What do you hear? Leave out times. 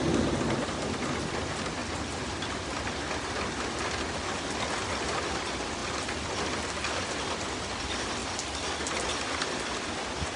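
Steady rain falling.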